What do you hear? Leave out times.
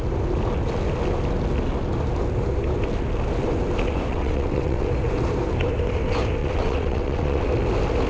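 Wind rushing over a handlebar-mounted action camera's microphone on a moving road bicycle: a loud, steady rumble with a constant hum running through it.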